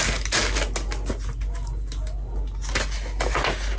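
Paper and packaging being handled: faint rustling and a few light clicks, quieter for a moment about halfway through.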